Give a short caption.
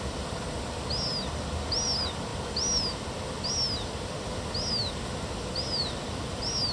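Juvenile black-headed gull begging for food.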